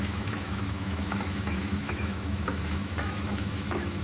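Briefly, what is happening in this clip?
Onion, green capsicum and garlic paste sizzling in hot oil in a metal kadai, stirred with a spatula that scrapes and clicks against the pan many times throughout.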